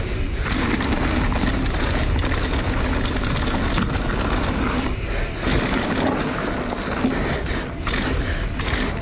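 Mountain bike ridden fast down a dirt trail: a steady rush of wind on the microphone and tyre roar over the ground, with frequent clicks and rattles from the bike over rough terrain.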